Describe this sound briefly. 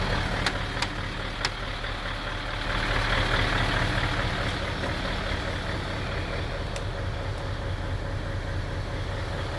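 Mercedes-Benz Actros 1848 tractor unit's diesel engine idling steadily. Its loudness rises and falls a little as the microphone moves around the truck.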